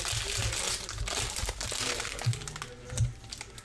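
Foil trading-card pack wrappers crinkling as several packs are handled and shuffled, with one sharp knock near the end.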